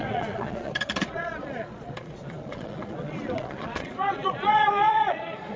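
Men shouting across an outdoor football pitch, with a long drawn-out shout near the end and a brief rattling burst about half a second in.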